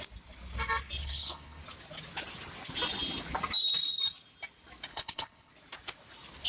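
Street traffic: short vehicle horn toots over a low engine rumble, with a few sharp clicks about five seconds in.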